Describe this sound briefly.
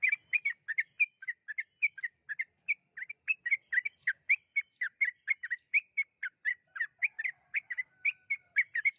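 Yellow-vented bulbul calling heatedly.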